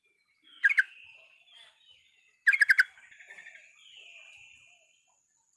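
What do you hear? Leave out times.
Yellow-vented bulbul (trucukan) giving loud, short call notes, eight in all, each trailing into a brief chatter; the uploader presents them as a female calling to males.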